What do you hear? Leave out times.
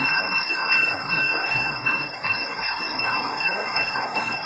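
Night insects, likely crickets, trilling steadily in several high tones.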